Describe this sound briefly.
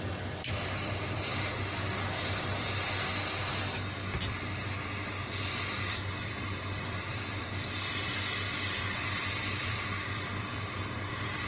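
Scattered clicks and knocks of small metal parts and tools being handled.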